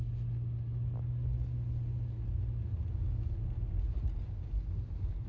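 Car driving on a city street, heard from inside the cabin: a steady low drone of engine and road noise that turns rougher about halfway through, with one sharp click near the end.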